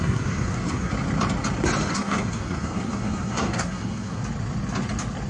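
Diesel engine of an XCMG XS203J single-drum road roller running steadily as the machine drives, with a few short, sharp knocks or rattles on top.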